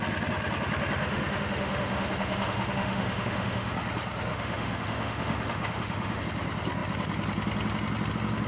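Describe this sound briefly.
Two-wheel hand tractor's single-cylinder diesel engine running steadily under load while it puddles a flooded rice paddy.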